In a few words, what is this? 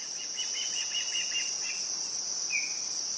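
insects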